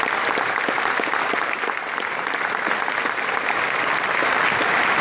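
Large audience applauding, a dense patter of many hands clapping that grows a little louder near the end.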